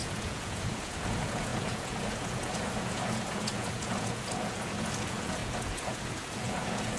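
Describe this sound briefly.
Steady rain falling and pattering on the ground.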